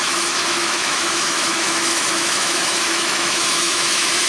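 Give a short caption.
Krone BiG X 1180 self-propelled forage harvester chopping maize, with a tractor and trailer running alongside: a loud, even rushing noise over a steady hum, growing louder as the machines come closer.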